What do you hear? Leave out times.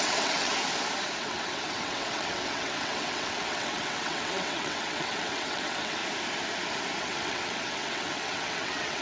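Waterfall.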